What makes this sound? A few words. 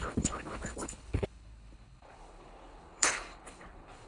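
dog scratching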